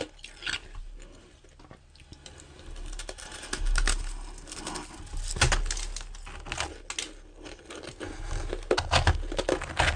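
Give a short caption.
Close-miked biting and chewing of flaky, powdery frozen ice.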